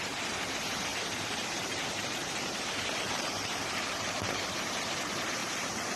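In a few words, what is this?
rushing water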